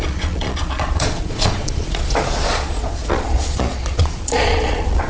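Hands handling a cable and a laptop on a wooden desk: scattered small clicks, taps and rubbing as a USB plug is pushed into the laptop's port. A steady low hum runs underneath.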